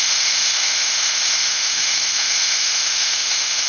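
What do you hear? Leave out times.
Meat sizzling steadily on a hot grill plate, the sizzle starting as it goes down, with a few faint ticks now and then.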